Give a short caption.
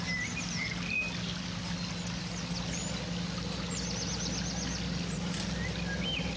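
Small birds chirping over a steady low hum.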